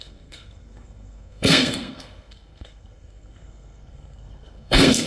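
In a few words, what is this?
air rifle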